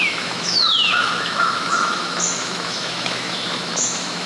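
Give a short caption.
Woodland birds calling.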